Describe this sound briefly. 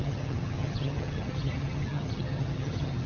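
Steady low drone of diesel construction machinery.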